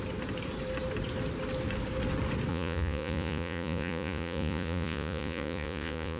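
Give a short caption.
Eurasian tree sparrows pecking seed off an ice-covered feeding tray: a quick, irregular patter of light taps.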